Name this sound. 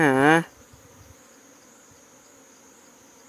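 insects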